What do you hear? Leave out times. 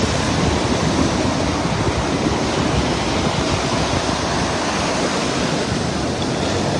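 Small Atlantic waves breaking and washing up the sand in a steady surf, with ocean breeze buffeting the microphone.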